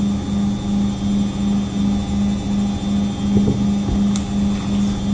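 A steady low electrical hum that pulses about three times a second, with a faint high whine above it and a faint click about four seconds in.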